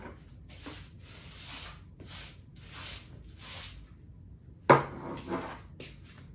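Broom sweeping a floor in short swishing strokes, about one every two-thirds of a second. About four and a half seconds in comes a single sharp knock, followed by a few lighter taps.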